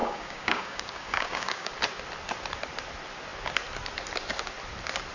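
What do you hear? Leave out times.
Foil coffee bag crinkling and crackling in quick, irregular bursts as it is handled and its folded top is worked open.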